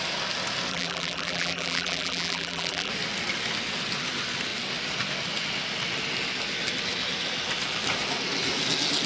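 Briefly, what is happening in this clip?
Model train running along the layout's track, heard from a camera riding on it: a steady whirr of the small motor with wheels rattling on the rails.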